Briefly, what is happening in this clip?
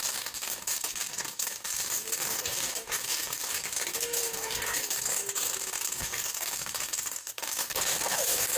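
Firecrackers crackling, a dense run of rapid small pops.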